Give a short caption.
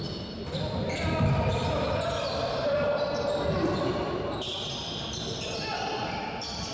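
Basketball being dribbled and bouncing on an indoor court during live play, with shouting voices, all echoing in a large gym.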